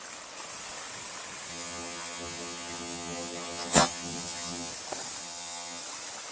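Steady outdoor background noise with one sharp, loud knock a little over halfway through.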